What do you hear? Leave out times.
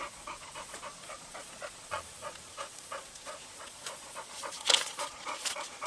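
Quick, rhythmic panting, like a dog's, close to the microphone.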